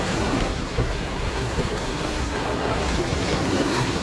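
Fairly big waves surging and splashing against rocks at the water's edge, a steady wash of surf, with wind buffeting the microphone.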